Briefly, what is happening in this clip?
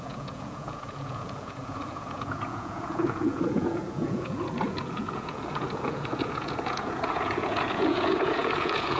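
Water and sediment rushing and splashing through the sieves of a dredge platform over a steady machine hum, growing gradually louder.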